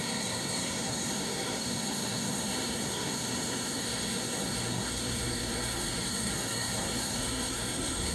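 GOOLOO GT160 battery-powered portable tire inflator's compressor running, pumping up a bicycle tire: a steady mechanical drone that holds one even pitch.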